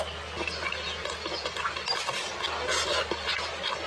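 Close-miked chewing of a mouthful of braised meat and rice: irregular sharp clicks and smacks of the mouth, a few each second, over a low steady hum.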